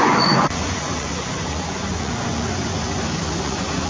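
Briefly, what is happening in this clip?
Doosan DX225LC demolition excavator at work.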